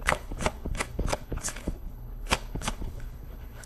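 A tarot deck being shuffled by hand: a quick run of card clicks and flicks, a short pause about two seconds in, then a few more before the shuffling stops, over a low steady hum.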